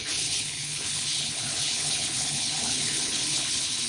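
Bathroom sink faucet turned on, water running steadily into the basin and down through a newly installed drain assembly and P-trap that is being tested for leaks.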